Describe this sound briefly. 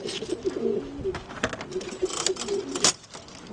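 Domestic pigeons in a loft cooing again and again, low rising-and-falling calls. Sharp metallic clicks from the cages' wire doors break in.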